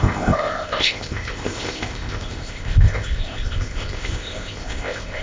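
Pungsan puppies play-fighting: faint whines and small yips amid scuffling, with a low thump about two and a half seconds in and another near the end.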